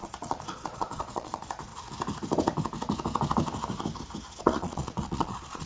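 Foam sponge dabbing and rubbing acrylic paint onto a stretched canvas: a faint, quick, irregular run of soft taps and scratches.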